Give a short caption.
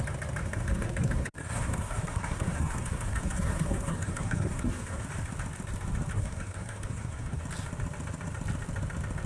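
An engine idling steadily.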